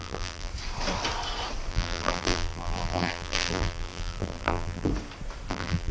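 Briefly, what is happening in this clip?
Scattered knocks, rustles and light thumps of someone moving about a cluttered room and handling junk, over a low rumble of body-worn camera handling noise.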